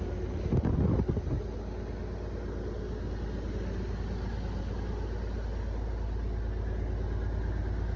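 Semi truck's diesel engine running at idle, with a brief loud irregular surge about a second in before it settles back to a steady low idle.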